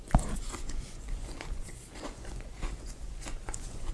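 A person chewing food: a run of small, irregular crunchy clicks, with one sharper crack about a third of a second in.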